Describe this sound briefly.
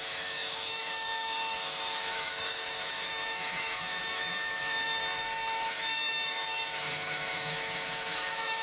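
CNC router carving a wooden door panel: the spindle runs with a steady high whine over the continuous rasp of the cutter milling grooves in the wood.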